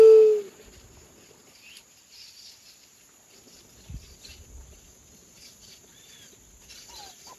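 A single low, moaning juriti (white-tipped dove) call, loud and about two-thirds of a second long, right at the start. Several short, quick, falling chirps from small birds follow near the end.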